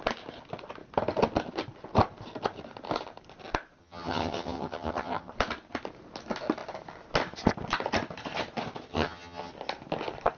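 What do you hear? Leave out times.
Stiff clear plastic blister packaging of a toy crinkling and crackling as it is handled and pulled apart, with many sharp clicks and snaps throughout.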